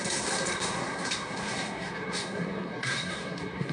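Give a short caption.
Metal clinks and knocks as the trailer's hitch hardware is handled.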